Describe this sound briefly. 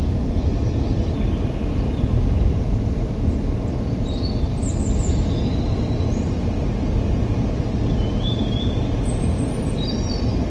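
Steady low rumble of a car driving on a paved road, heard from inside the car.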